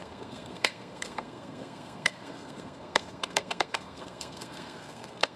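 Scattered sharp clicks and small knocks, a few in quick succession, from a small battery pruning chainsaw being handled against shrub stems; its motor is not running.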